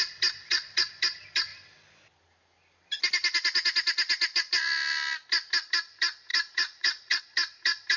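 African wild dogs twittering: a rapid, evenly repeated run of short high-pitched calls, about three a second. It breaks off a little over one and a half seconds in and resumes about a second later, faster at first, with one longer drawn-out call about four and a half seconds in.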